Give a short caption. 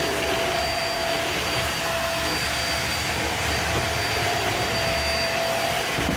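Bagless upright vacuum cleaner running steadily on a hard laminate floor.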